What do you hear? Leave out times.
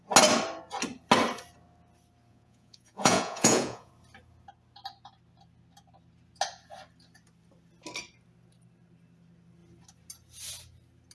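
Metal parts and tools clinking and knocking during work on a riding mower's deck.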